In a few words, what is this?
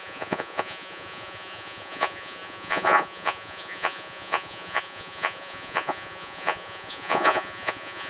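vegetable peeler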